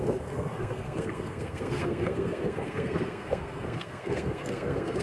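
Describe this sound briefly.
Sea water sloshing and splashing close to the microphone, with many small drips and splashes and wind buffeting the microphone.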